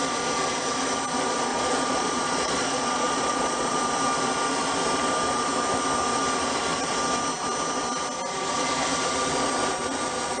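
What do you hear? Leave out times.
Drive of a home-built scale model CAT D6 crawler running: the motor and roller-chain drive turning the machined aluminium tracks, a steady mechanical whine that holds its pitch, dipping briefly a few times.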